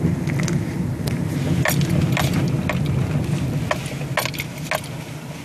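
Steady low rumble of a car's engine and tyres heard inside the cabin, easing off as the car slows. About halfway through, a run of sharp clicks starts, roughly every half second, six in all.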